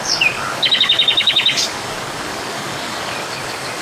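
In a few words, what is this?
songbird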